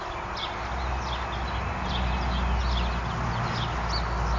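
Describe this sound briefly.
Outdoor ambience.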